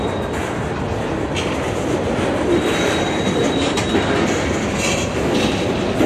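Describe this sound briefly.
Freight train cars (tank cars, a boxcar and covered hoppers) rolling steadily past close by: a continuous rumble of steel wheels on rail, with clacking as the wheels cross rail joints.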